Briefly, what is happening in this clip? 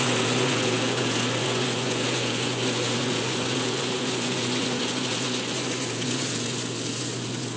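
PowerSmart 80V 26-inch cordless dual-blade lawn mower running under load, its two electric motors giving a steady hum over the hiss of blades cutting thick grass and dry leaves.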